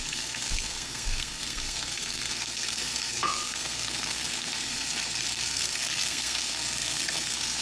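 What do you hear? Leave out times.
Floured sheepshead fillets shallow-frying in smoking-hot oil in a skillet.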